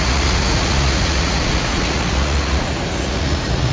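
City street traffic noise: a steady wash of passing vehicles, with a deep engine rumble that eases off about two and a half seconds in.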